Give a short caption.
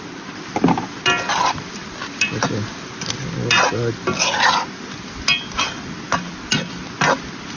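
A utensil stirring and scraping in a pan of sizzling crayfish, with irregular scrapes and clinks over a steady frying sizzle.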